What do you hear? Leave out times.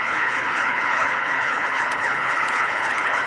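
A large flock of geese calling in flight.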